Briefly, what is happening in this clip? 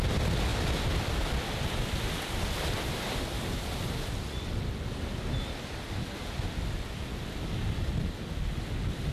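Loud wind buffeting the microphone in a continuous low rumble, over the wash of rough, choppy surf.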